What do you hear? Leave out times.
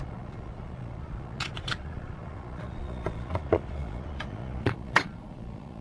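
Sheets of paper being handled under a small handheld hole punch: light paper rustling.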